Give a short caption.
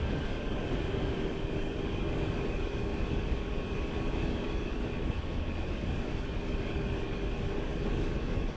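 Motorcycle riding at steady road speed: dense wind rush on the microphone over the engine's even drone, with no clear revving or gear changes.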